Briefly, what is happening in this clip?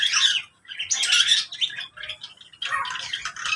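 A mixed aviary of lovebirds and other cage birds calling together.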